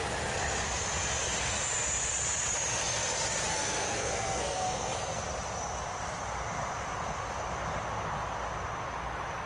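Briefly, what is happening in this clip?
Two coupled TGV Duplex-type high-speed trainsets (a Duplex and a Dasye) passing on an electrified line: a long rushing rolling noise that swells as the cars go by.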